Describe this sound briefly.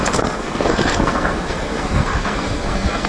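Wind rushing over the microphone of a mountain bike's handlebar camera as it rides fast over a rough trail, with the tyres crunching on loose stones and the bike clattering over bumps.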